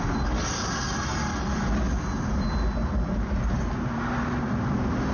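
Pagani Huayra's twin-turbo V12 heard from inside the cabin while driving slowly, a steady low engine drone that swells slightly about halfway through.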